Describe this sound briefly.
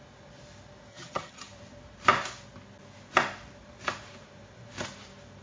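Kitchen knife slicing eggplant and onion on a wooden chopping board: irregular knocks of the blade striking the board, coming in quick runs with pauses between.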